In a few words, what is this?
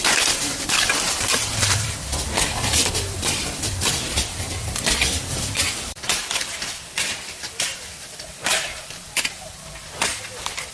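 hoe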